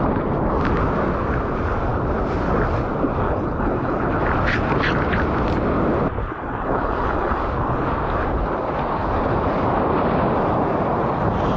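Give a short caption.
Rushing and splashing seawater from surf whitewater against a camera at the waterline.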